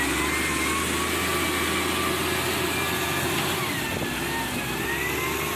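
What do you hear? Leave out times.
SDLG wheel loader's diesel engine running hard and revving as it digs and dumps sand.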